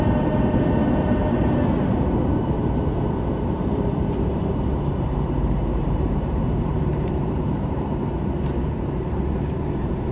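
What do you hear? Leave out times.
Cabin noise inside a Boeing 737-900ER moving on the ground: a steady low rumble of the CFM56 jet engines running and the airframe rolling.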